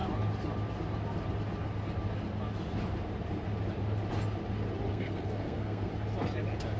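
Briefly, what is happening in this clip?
Class 25 diesel locomotive D7612's Sulzer engine idling steadily at the station, a continuous low hum.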